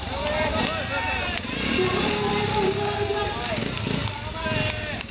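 Trials motorcycle engine idling with a steady low, rapid pulse, under a voice talking loudly.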